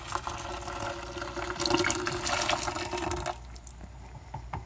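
Boiling water poured in a stream from an electric kettle into a crock pot of thick soup, growing louder about two seconds in and stopping suddenly past the middle.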